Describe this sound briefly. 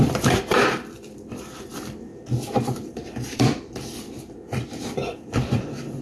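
Tarot cards being shuffled and laid down on a wooden table.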